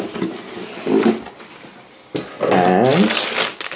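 Clear plastic bag holding model-kit sprues crinkling as it is handled, starting about three seconds in.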